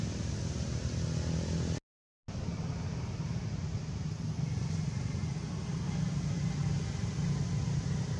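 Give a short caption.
Steady low rumble like motor-vehicle traffic.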